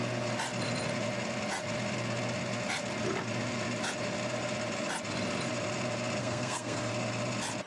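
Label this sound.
drill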